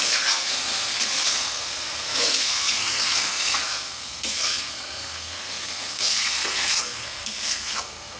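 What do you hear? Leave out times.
Boiled ridge gourd and potato with their cooking liquid sizzling hard in a kadai of hot oil and fried prawns as a metal spatula stirs them through.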